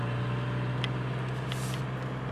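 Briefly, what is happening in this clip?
Opel Vectra B turbodiesel engine heard from inside the car while driving, running steadily at low revs.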